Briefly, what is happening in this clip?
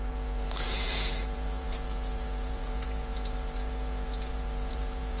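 Sparse computer keyboard typing and mouse clicks over a steady electrical hum.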